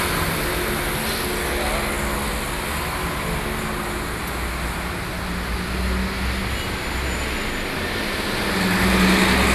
Beitou - Street corner
Street corner, Sony PCM D50 + Soundman OKM II